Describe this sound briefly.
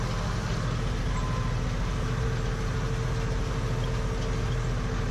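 Steyr 964 Turbo tractor's turbo diesel engine running steadily at working speed, heard from inside the cab, with a steady whine over the engine drone.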